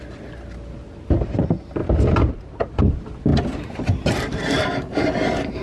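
Hollow wooden knocks, then scraping and rubbing, as a hand rummages through things inside an old wooden commode cabinet. It is quiet for about a second, then come several sharp knocks, then steadier scraping.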